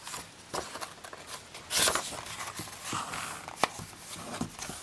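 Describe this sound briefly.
Page of a hardcover picture book being turned.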